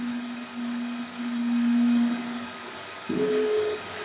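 Two steady, pure held tones over old film-soundtrack hiss: a low note held for about two and a half seconds, then a shorter, higher note near the end.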